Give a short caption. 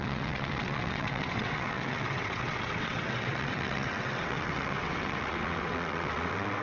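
Mercedes-Benz OH 1518 bus's rear-mounted six-cylinder diesel engine idling steadily.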